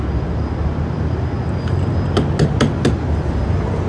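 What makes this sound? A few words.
ambient noise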